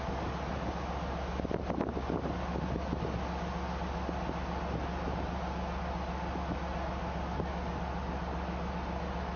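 Wind rushing over the microphone on the deck of a ship underway, over the steady low hum of the ship's engines, with a few light handling knocks about one and a half seconds in.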